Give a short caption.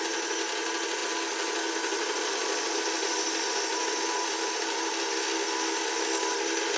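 A 20-inch bandsaw cutting a wooden board along a curved line, in footage sped up fourfold.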